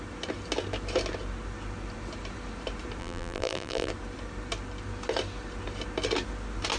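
Manual pull-cord food chopper working: each pull of the cord spins the blades inside the plastic jar through cucumber pieces, giving irregular sharp clicks and knocks, about a dozen of them.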